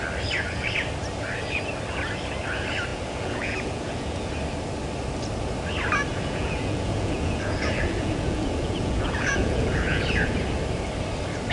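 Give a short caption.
Wild birds calling: scattered short chirps and whistles throughout.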